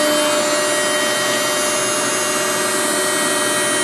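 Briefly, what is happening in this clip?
CNC router spindle (10 HP Colombo) running unloaded at 18,000 rpm during its warm-up cycle.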